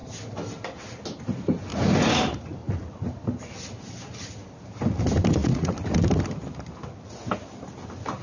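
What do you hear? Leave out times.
Handling noise from hands working a dirt bike's brake cable: scattered light clicks and knocks.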